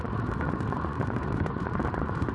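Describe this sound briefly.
Steady rush of wind and road noise from a road bicycle moving at speed, with crackling wind buffeting on the microphone.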